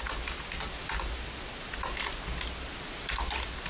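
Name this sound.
computer keyboard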